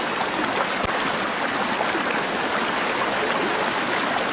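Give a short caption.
Water rushing and splashing over rocks in a cascading stream.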